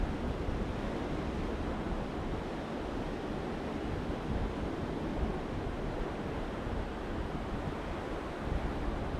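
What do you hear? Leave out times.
Gulf of Mexico surf breaking and washing up the sand in a steady wash, with wind buffeting the microphone in low rumbling gusts.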